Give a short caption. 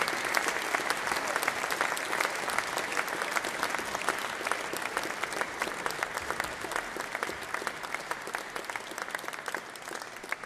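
Audience applauding.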